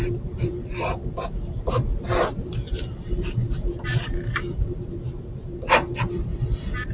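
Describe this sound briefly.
Wooden graphite pencil drawing on a sheet of paper on a desk: short, irregular scratchy strokes as lines are sketched and shaded in.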